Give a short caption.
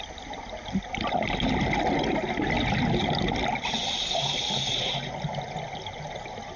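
Scuba regulator breathing underwater: a short hiss on each inhale.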